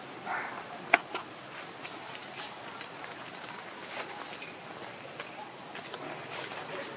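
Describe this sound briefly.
Steady high-pitched insect chorus.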